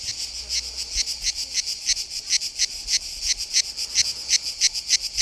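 Cicadas singing: a high-pitched buzz pulsing about five times a second.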